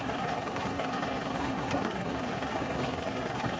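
Steyr 50 tractor's diesel engine idling steadily.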